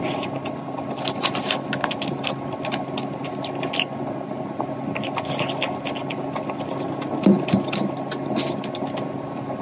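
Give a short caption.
Close-up eating sounds: a metal spoon clicking and scraping against a plastic takeout tray, and chewing of fried rice, with a faint steady hum underneath.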